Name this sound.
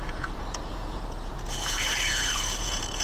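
fishing reel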